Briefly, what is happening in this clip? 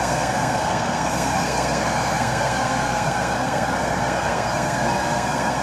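Light-sport aircraft's piston engine and propeller running steadily at taxi power, a continuous buzzing drone.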